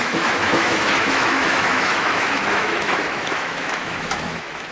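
Crowd applause, a dense steady clapping that fades down over the last second or so.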